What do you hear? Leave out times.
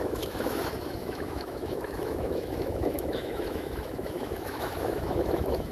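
Choppy, wind-driven water splashing against a kayak hull underway, with wind buffeting the microphone.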